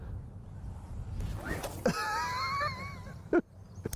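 Overhead cast with a 13 ft carp rod: a rising whoosh about one and a half seconds in, followed by a wavering whine for about a second and a sharp click just before the end, over steady wind rumble on the microphone.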